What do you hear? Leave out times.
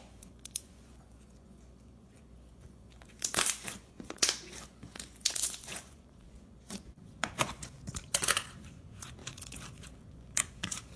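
Slime being squished, poked and stretched by hand, making a run of sharp, irregular sticky pops and clicks in clusters.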